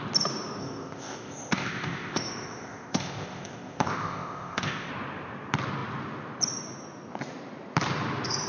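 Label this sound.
basketball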